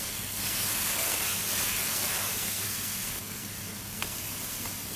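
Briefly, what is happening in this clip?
Food sizzling in hot oil in a wok, with a metal ladle scraping and clicking against the pan as it is stirred.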